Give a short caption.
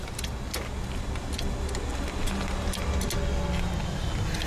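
Hydraulic floor jack being worked to let the car down: scattered sharp metal clicks and rattles of the jack handle and linkage over a steady low hum.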